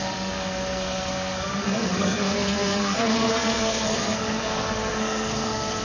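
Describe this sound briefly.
Motor of a Thunder Tiger Outlaw radio-controlled boat running at speed, a steady whine over a rushing noise.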